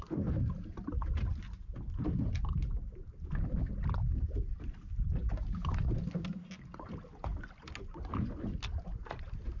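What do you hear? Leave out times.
Water and wind against a fishing boat, an uneven low rumble that rises and falls, with scattered sharp knocks and clicks.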